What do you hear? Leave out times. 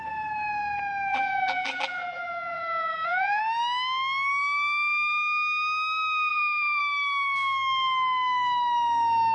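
Fire engine siren wailing: each cycle rises quickly.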